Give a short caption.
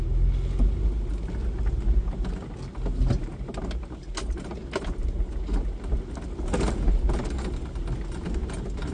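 Jeep Wrangler driving slowly over a rough dirt trail: a low engine rumble under frequent rattles, clinks and knocks as the vehicle bumps over ruts and stones.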